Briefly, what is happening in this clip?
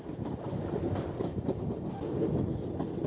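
A passenger train running along the track, heard from the side of a coach, with steady wheel-on-rail noise and clatter throughout.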